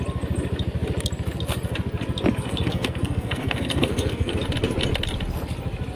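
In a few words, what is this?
motorcycle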